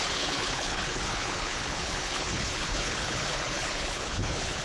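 Sea rushing past the hulls of a Leopard 46 sailing catamaran under way, with wind: a steady hiss of water and wind, and a low thump about four seconds in.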